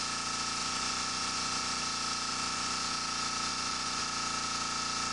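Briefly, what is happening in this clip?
Gravity-feed airbrush spraying paint with a steady hiss of air, over a steady mechanical hum.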